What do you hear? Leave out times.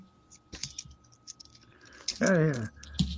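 Canadian nickels being handled and sorted by hand: irregular light clicks and scrapes of the coins against one another.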